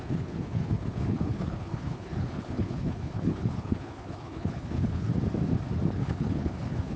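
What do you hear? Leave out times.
Continuous low rumbling noise with an uneven, gusty flutter, like moving air buffeting the microphone.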